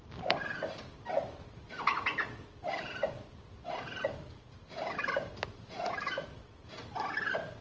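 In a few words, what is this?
turkey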